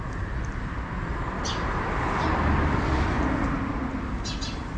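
A car passing on the road, its tyre and engine noise swelling about halfway through and fading away, with a few faint ticks on top.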